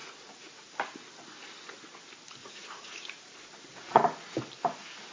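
A man chewing a mouthful of deep-fried rainbow smelt, eaten bones and all, with faint scattered clicks of chewing.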